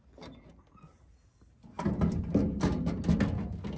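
Engine hood of a Kubota F3060 ride-on mower being lowered and pushed shut: a few faint clicks, then a quick run of clunks and rattles from about two seconds in.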